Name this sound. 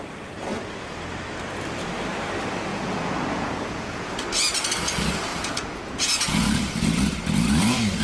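motorcycle engine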